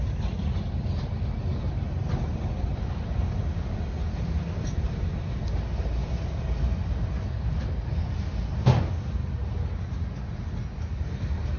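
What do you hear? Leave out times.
Empty railroad flatcars rolling past with a steady low rumble of wheels on rail.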